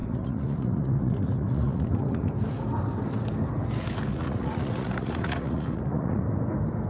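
Steady low outdoor rumble, the background of a handheld recording outdoors, with a few faint rustles or scuffs about three to five and a half seconds in.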